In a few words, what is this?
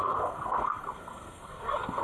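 water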